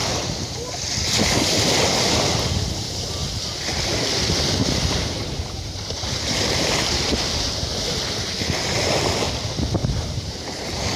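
Small sea waves lapping in the shallows at the shoreline, the wash swelling and easing about every two seconds, with wind rumbling on the microphone.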